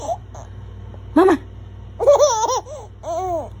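A four-month-old baby laughing in two bouts of high, rising-and-falling laughs in the second half.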